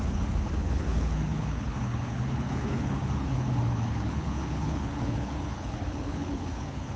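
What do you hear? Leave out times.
Vehicle engine running steadily at low speed under load, its low drone wavering a little in pitch, while it draws the cable that pulls the new water line through the ground.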